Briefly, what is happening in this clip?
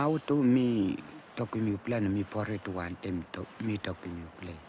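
A man speaking in his own language in several stretches, with an insect chirping steadily behind him.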